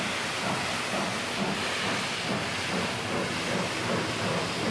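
Large steam locomotive hissing steadily as steam blows out from its cylinders.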